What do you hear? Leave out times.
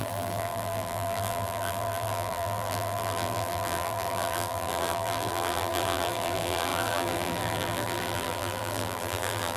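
A steady mechanical hum made of several fixed tones, with light scattered crackling over it.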